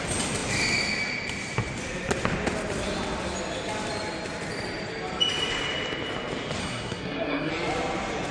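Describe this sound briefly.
Boxing gloves thudding in repeated short punches during sparring, with shoes scuffing on the ring canvas, over the voices of people in the gym.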